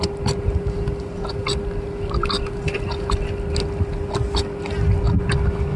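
Close handling of a freshly caught rohu on dry grass: irregular crackling clicks and rustles as hands grip the fish and work the line at its mouth, over a low rumble and a steady faint hum.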